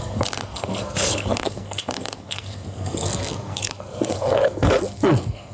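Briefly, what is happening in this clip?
Close-miked chewing of fried fish, rice and raw vegetables eaten by hand.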